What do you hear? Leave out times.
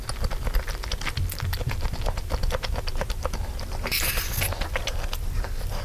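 Close-miked mouth sounds of chewing soy-marinated salmon and rice, with many small wet clicks.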